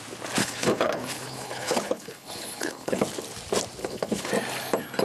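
Irregular metallic clinks and knocks of hand tools and a threaded adapter being handled and fitted.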